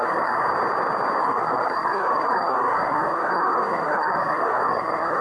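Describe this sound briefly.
Steady hiss of transcription-disc surface noise in a gap between program segments, a dull even rush without tones or clear clicks.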